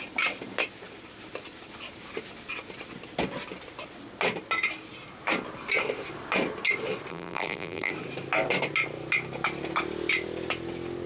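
A metal spatula clanging against a wok as mee goreng is stir-fried, in irregular ringing strikes one to three a second. Near the end a low engine hum rises underneath.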